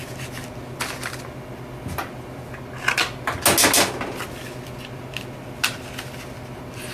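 Scissors snipping aspidistra leaves and the stiff leaves being handled: a few sharp clicks and snips spread out, with the loudest a quick cluster of clicks about three and a half seconds in. A low steady hum runs underneath.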